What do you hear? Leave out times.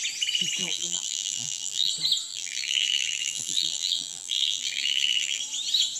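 Songbirds calling over and over in quick chirps and short trills, over a steady high-pitched insect drone.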